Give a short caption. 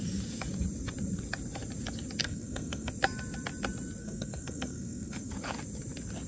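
Small paper sachet crinkling and rustling as it is torn open and its contents shaken into a stainless steel tumbler, heard as a faint scatter of small clicks.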